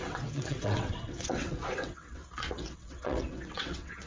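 A wooden spoon stirring a chunky, wet mix of veal, mushrooms and crushed tomatoes in a large non-stick pot: wet squelching and sloshing, with a few knocks of the spoon against the pot, the loudest about three seconds in.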